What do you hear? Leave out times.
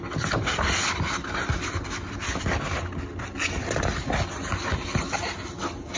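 Pages of a hardcover graphic novel being turned and handled: the paper rustles and slides under the fingers.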